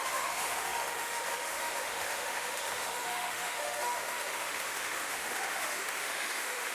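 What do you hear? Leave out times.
Audience applauding.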